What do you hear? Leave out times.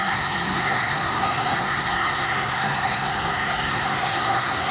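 Electric heat gun running steadily: a level blowing hiss with a low motor hum, warming the wet epoxy and acrylic paint on a tumbler.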